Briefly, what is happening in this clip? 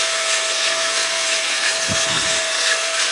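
Cormorant CR600 gas coffee roaster running.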